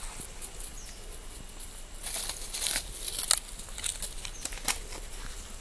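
Footsteps and movement on grass: a scattered run of soft crunches, rustles and clicks, with no barking or other calls.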